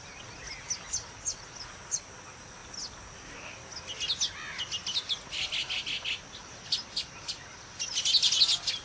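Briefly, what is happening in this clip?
Weaver birds chirping.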